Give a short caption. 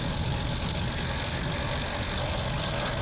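Wind rushing over a bike-mounted action camera's microphone as a road bike rolls along at speed.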